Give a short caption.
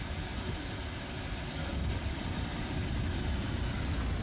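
Wind buffeting the microphone outdoors: an uneven, gusting low rumble.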